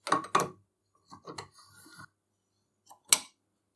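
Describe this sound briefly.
Metal parts of an old coffee grinder being taken apart by hand, with no power tool running. A quick run of sharp metallic taps comes first.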